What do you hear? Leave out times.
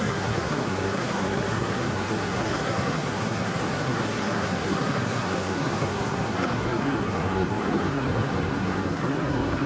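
Steady drone of a Cessna 172's piston engine and propeller in flight, heard inside the cockpit.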